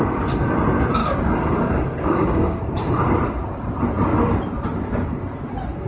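Seoul Metro Line 8 subway train running through a tunnel: a steady heavy rumble of wheels on track with a faint motor whine, and a few sharp clicks.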